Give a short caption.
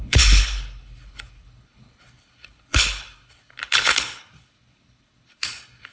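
Gloved hands handling a Glock 43X MOS pistol and its hard plastic holster on a stone countertop.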